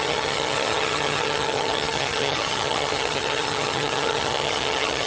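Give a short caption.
Electric stand mixer starting up and running, its beaters whisking a thin liquid cake batter of eggs, sugar, milk and oil in a stainless steel bowl.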